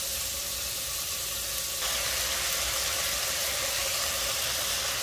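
Beef cubes sizzling steadily as they brown in oil and butter with onion and garlic in a pot over medium heat.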